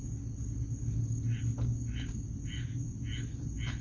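Crickets chirping faintly, about two chirps a second, over a steady high-pitched insect trill and a low hum, with a couple of faint clicks.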